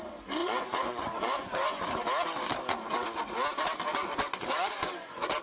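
Lamborghini Aventador LP700-4's naturally aspirated V12 revved hard while standing still, in a quick series of short throttle blips that rise and drop back. Sharp pops and crackles from the exhaust come between the blips.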